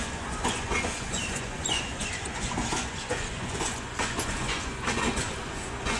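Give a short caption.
Passenger train coaches rolling slowly past on a departure, their wheels clattering and clicking over rail joints and points, with a steady low rumble underneath.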